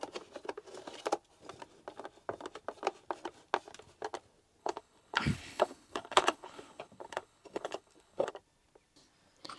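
Hand screwdriver tightening screws into a plastic vacuum cleaner housing: scattered small clicks, taps and scrapes of the tool and the plastic body being handled, with one louder rustling knock about halfway through.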